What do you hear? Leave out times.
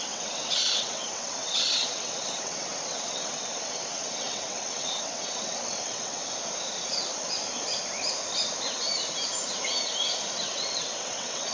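Steady high-pitched insect drone over a constant hiss.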